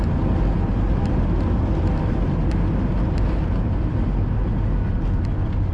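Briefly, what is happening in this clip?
Steady low roar inside the cabin of a jet airliner rolling out on the runway just after touchdown, with the spoilers deployed.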